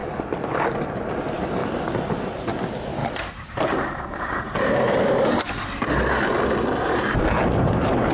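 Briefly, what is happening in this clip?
Skateboard wheels rolling loudly over rough pavement, with scattered sharp knocks of the board against the ground and curb.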